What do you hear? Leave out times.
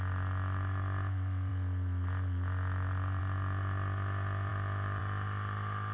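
Formula Vee's air-cooled Volkswagen flat-four engine running hard at steady high revs, heard from on board the car.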